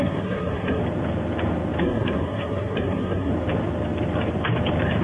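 Car turn-signal or hazard-light relay ticking faintly and steadily, heard from inside the cabin, with a couple of soft knocks near the end.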